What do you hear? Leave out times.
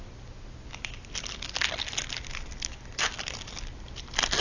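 Wrapper of a Topps baseball card pack being torn open and crinkled.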